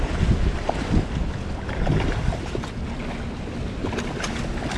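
Strong wind buffeting the microphone: a low, gusting rumble that eases a little after the first couple of seconds.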